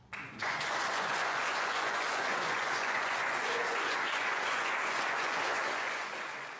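Audience applauding at the end of a piece, breaking out suddenly about half a second in, holding steady and fading away near the end.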